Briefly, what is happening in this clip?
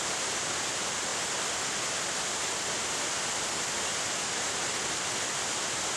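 Florence Falls, a mountain waterfall, pouring steadily: an even, unbroken rush of falling water with a bright hiss.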